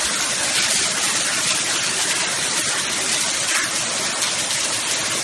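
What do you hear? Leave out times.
Pea- to marble-size hail falling steadily, a dense hiss of pellets striking the ground.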